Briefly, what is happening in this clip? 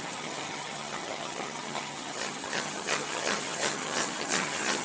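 LMS Fowler 4F 0-6-0 steam locomotive 43924 working hard.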